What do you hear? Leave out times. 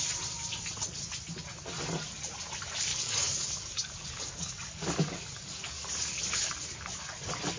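A puppy lapping and chewing watery rice from a bowl: irregular wet slurps and smacking clicks.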